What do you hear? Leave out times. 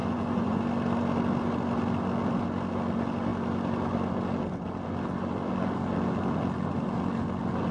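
Motorcycle engine running at a steady cruise, heard from on board over wind and road noise.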